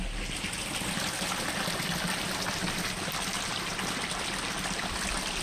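Clear water flowing in a mountain valley stream: a steady rushing sound.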